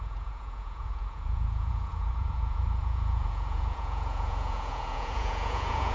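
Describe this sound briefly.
Freight train of open gondola wagons rolling past on the main line.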